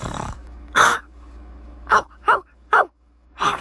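A child's voice imitating animal cries: about six short, harsh screeches and yelps. The loudest comes about a second in, and three quick ones follow a little after the middle.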